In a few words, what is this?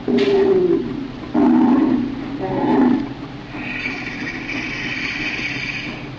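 dinosaur roar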